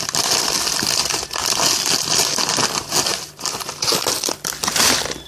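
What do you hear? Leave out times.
Dry granola-cluster cereal and its plastic container handled close to the microphone: irregular bursts of crinkling and rattling.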